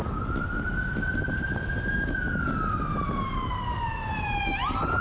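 An emergency vehicle's siren wailing: its pitch rises, falls slowly for a couple of seconds, then sweeps quickly back up near the end. Underneath is a steady low rumble of wind on the microphone from the moving bike.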